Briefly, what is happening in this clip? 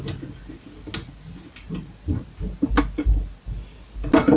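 Handling noise.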